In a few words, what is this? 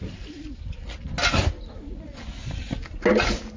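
shovel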